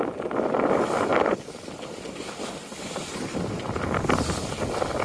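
Wind buffeting the microphone on a sailing yacht under sail. It is loud at first, drops suddenly about one and a half seconds in, then builds again in gusts.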